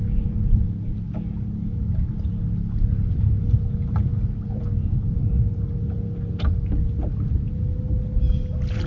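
Bass boat drifting on the water: a steady low rumble of water and wind against the hull, with a faint steady hum and a few light clicks, and a brief hiss about eight and a half seconds in.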